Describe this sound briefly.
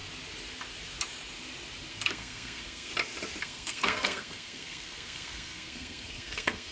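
Metal clinks and knocks as a Mercedes E300's water pump housing is worked loose by hand and pulled off the engine block, irregular and scattered.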